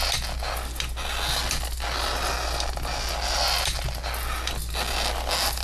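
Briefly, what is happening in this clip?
Small hobby servos in a 3D-printed robot leg whirring and buzzing as the leg repeats a walking motion.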